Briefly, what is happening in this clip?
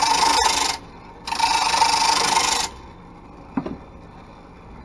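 Turning tool cutting into a spinning wooden blank on a wood lathe, a harsh scraping with each cut.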